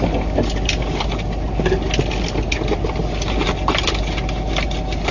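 Light, irregular clicking and jingling of small objects being handled in a car, over a steady low hum.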